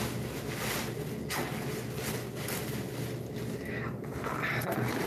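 Handling noise from a leather handbag being picked up and opened: rustling, with a few sharp clicks about one and a half seconds in and near the end.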